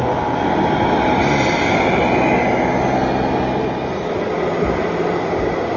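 Scale RC truck sound modules playing diesel truck engine sounds over the steady hubbub of a large hall, with a brief hiss about one and a half seconds in.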